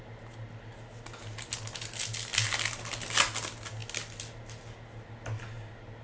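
Foil wrapper of a trading card pack crinkling and tearing as it is opened by hand: a run of crackles beginning about a second in and lasting about three seconds, loudest near the middle. A low steady hum sits underneath.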